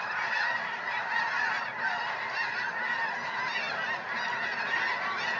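A large flock of snow geese honking together in a dense, continuous chorus of many overlapping calls.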